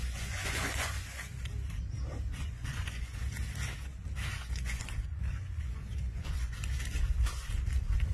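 Dry leaves and grass rustling and crackling as a monitor lizard and a cobra struggle on the ground, over a steady low rumble.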